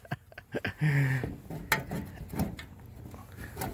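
Irregular sharp clicks and knocks of hands working at a garden tractor's seat-release tabs and sheet-metal body, with a short low creak-like sound about a second in.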